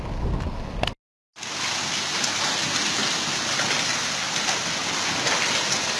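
A loud low rumble cuts off abruptly about a second in. After a moment of silence, heavy rain pours steadily onto a flooded street, a dense, even hiss.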